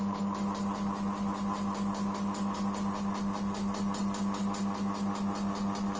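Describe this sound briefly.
GMC FC-06-600 mini ceiling fan running, a steady motor hum with a rhythmic pulsing from the spinning blades. The fan is noisy and wobbly because one of its blades is badly bent.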